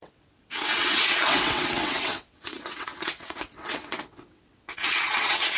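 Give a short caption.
Freshly sharpened kitchen knife slicing through a sheet of printed flyer paper in a paper-cut sharpness test.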